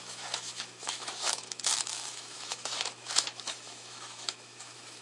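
Scissors cutting through a glossy magazine page in a series of irregular snips, with the paper crinkling and rustling as it is handled.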